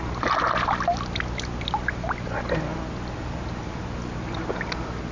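A short splash of river water about half a second in, then scattered drips and small ticks as swim goggles are rinsed and rubbed with wet sedge.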